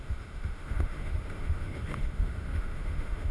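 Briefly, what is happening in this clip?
Wind buffeting the microphone over the rumble of a Surly Krampus mountain bike's tyres rolling down sandy dirt singletrack, with a few sharp rattles from the bike over bumps.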